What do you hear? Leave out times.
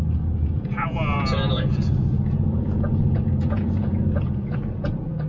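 DAF XF 530 truck's six-cylinder diesel, heard from inside the cab, pulling hard in a low gear in power mode on a climb.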